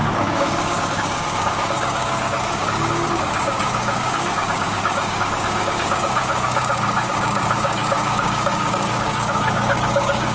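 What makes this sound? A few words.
car engine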